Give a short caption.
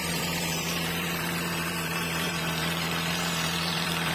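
Diesel tractor engines running steadily and hard in a tochan tractor tug-of-war, pulling under load.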